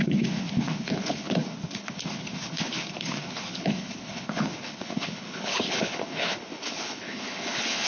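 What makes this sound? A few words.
vacuum hose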